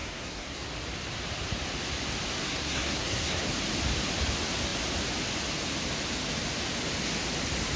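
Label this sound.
wind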